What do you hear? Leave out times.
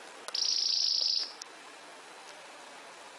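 Belgian canary singing two very fast, high, bell-like trills, the 'campainha' (bell) tour.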